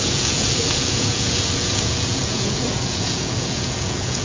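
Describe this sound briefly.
Cubes of Olive Wagyu fillet sizzling on a hot steel teppanyaki griddle.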